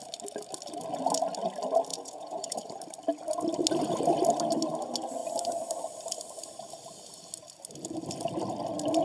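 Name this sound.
scuba bubbles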